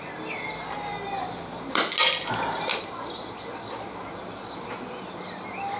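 A single shot from a CO2-powered Smith & Wesson M&P R8 air revolver about one and a half seconds in, a sharp crack. About a quarter second later the pellet hits a tin can downrange with a ringing clank, and there is a lighter clatter about a second after the shot as the can is knocked over. Faint birdsong runs in the background.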